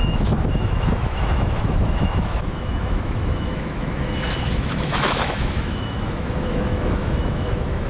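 Wind rumbling hard on the microphone throughout. A short high beep comes back at uneven intervals, and there is a brief rush of noise about four and a half seconds in.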